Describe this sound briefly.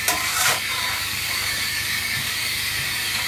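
Steady hiss of steam on the footplate of LNER B12 steam locomotive No. 8572, over a low, even hum, with scattered sharp clicks and knocks of metal in the cab.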